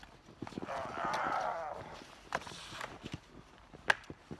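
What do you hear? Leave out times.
Wooden sticks knocking together at irregular intervals in a mock sword fight, with footsteps in snow.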